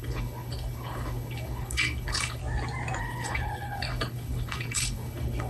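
Close-up chewing of soft, sticky Filipino rice cakes (puto and kutsinta), with many small wet mouth clicks and smacks, over a steady low hum.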